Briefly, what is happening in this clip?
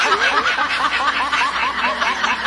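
Loud laughter: a continuous run of rapid, high cackles that goes on without a break.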